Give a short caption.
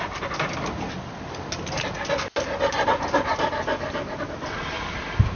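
Dog panting rapidly with its mouth open.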